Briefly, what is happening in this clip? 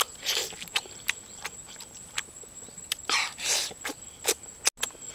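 Close-miked chewing and lip-smacking of a person eating cooked pork ribs by hand.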